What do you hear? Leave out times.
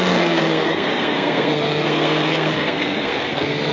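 Formula Ford 1600 single-seater's four-cylinder engine heard from onboard: a steady high note at full throttle.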